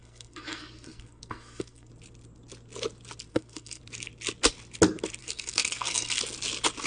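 Plastic wrapping of a hockey card pack crinkling and tearing as it is cut and opened by hand, with sharp snaps mixed in. The crinkling grows denser and louder in the second half.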